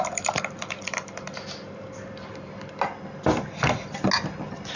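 Thick bel (wood apple) sharbat pulp poured from a pot into a bowl, with wet splats and small clicks in the first second or so. About three to four seconds in come four sharp knocks of a steel pot and ladle against dishes.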